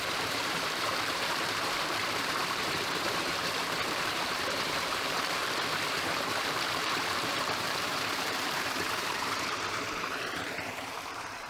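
Small forest brook splashing and gurgling steadily as it spills over a short drop into a pool. The water sound fades near the end.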